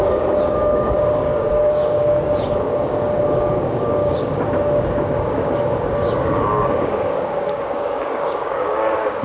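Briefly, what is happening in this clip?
Rhaetian Railway electric train running past, its locomotive giving a steady whine over a low rumble from the wheels.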